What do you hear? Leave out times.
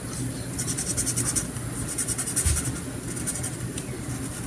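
Felt-tip marker scratching on paper in quick short strokes, colouring in small patches, faint.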